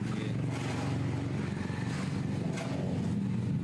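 A motor vehicle engine running loudly and steadily, with street traffic around it.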